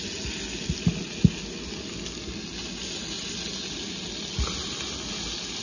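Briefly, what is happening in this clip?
Hot dogs frying on a flat griddle, a steady sizzle of fat bubbling around them, with a few faint clicks as they are rolled over.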